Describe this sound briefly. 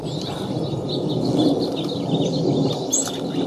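Wind gusting on the microphone, with small songbirds giving short high chirps and calls scattered throughout.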